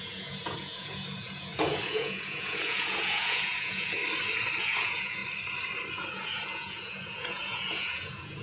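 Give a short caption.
Mutton frying in oil (the bhuna stage, after the meat's water has dried off) as it is stirred with a wooden spoon in an aluminium pot.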